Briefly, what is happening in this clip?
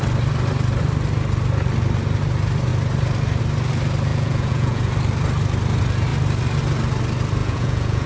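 Steady low drone of an engine or motor running without change, with a noisy hiss above it.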